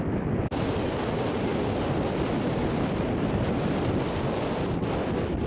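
Wind buffeting the microphone: a loud, steady rush with a heavy low rumble, which cuts out for an instant about half a second in.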